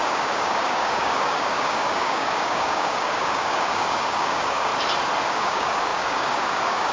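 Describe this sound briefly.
Steady wash of city road traffic noise, an even hiss with no single vehicle standing out.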